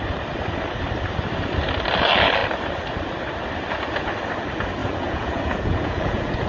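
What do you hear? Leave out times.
Steady low rumble of a landslide pouring earth and debris into the sea, mixed with wind buffeting the microphone.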